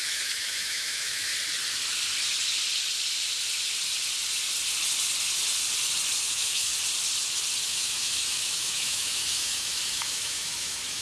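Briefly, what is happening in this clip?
Hamburger steak patty frying in its own juices on a thick iron griddle over a wood fire.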